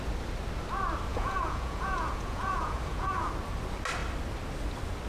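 A crow cawing five times in a row, its calls about half a second apart, followed about a second later by a single sharp click, the loudest sound.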